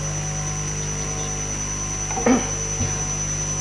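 Steady electrical mains hum with a thin high whine above it, and a short faint sound about two and a half seconds in.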